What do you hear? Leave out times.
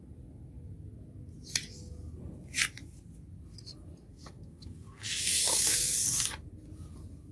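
Cardboard LP record jacket being handled: a few light taps and clicks.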